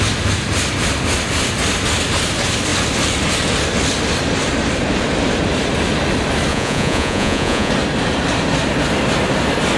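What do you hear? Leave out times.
Freight cars of a long CSX mixed freight train rolling past close by, with steady wheel-on-rail rumble and a clickety-clack of wheels over rail joints.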